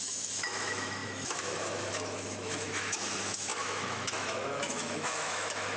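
Hand ratchet with an extension clicking and knocking irregularly as a freshly loosened bolt is turned out of a car's front steering knuckle.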